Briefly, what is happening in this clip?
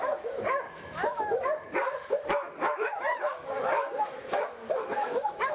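Many kennelled dogs barking, yipping and whining together without letup.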